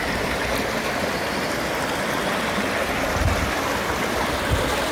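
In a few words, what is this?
creek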